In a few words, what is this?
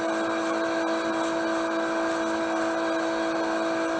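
boat engine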